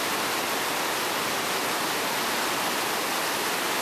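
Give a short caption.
Whitewater rapids and a seven-foot river drop rushing loudly and steadily, with churning water and no letup.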